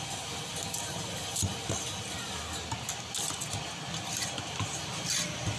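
Large curved knife cutting a katla fish on a wooden stump chopping block: irregular sharp knocks and clicks of the blade against the wood and fish, the loudest about one and a half seconds in, over a steady low background hum.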